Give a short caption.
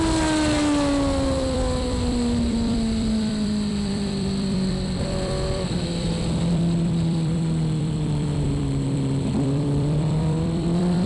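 Onboard sound of a litre-class inline-four sport bike at speed on a race circuit. The engine note rises and falls in long sweeps through the corners.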